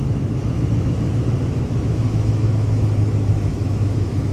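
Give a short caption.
Diesel locomotive of an approaching train.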